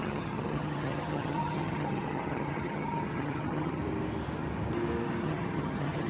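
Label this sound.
car interior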